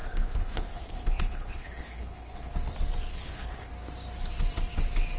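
Irregular clicks and taps of a computer keyboard and mouse, over a faint steady hum.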